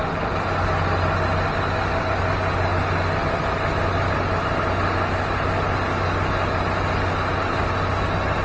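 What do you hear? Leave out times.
Hotshot truck running, a steady low drone that holds without change.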